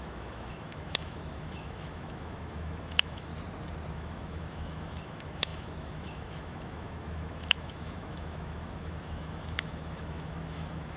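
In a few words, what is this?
frying oil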